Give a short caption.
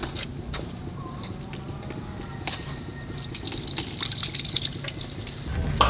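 A fork stirring thick sour-cream sauce in a porcelain bowl.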